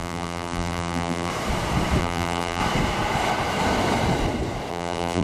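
JR 211 series electric multiple unit running through the station at speed without stopping, its rushing wheel-and-rail noise building to a peak as the cars draw level. Gusty wind buffets the microphone underneath.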